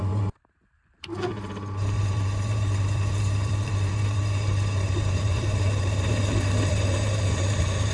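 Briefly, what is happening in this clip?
Electric bandsaw running steadily with a strong motor hum, cutting a length off a steel bar.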